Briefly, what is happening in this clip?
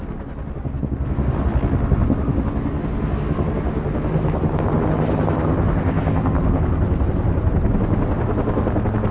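Helicopter in flight, its rotor blades beating in a rapid, even chop over the engine.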